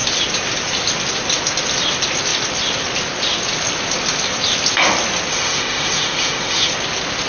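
Light rain pattering on a tin roof: a steady hiss full of quick, scattered drop ticks. One louder, sharper drop tap stands out about four and a half seconds in.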